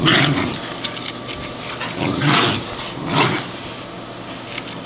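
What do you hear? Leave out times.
Dog making short vocal outbursts while play-wrestling with a cat.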